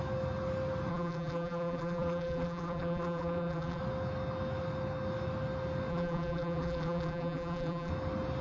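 Car wash machinery running: a steady rushing noise with a constant whine held on one pitch.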